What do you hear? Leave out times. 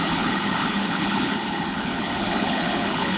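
GWR 4575-class small prairie tank locomotive 5542 hissing steam steadily.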